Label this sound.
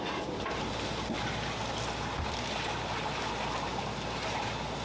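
room ambience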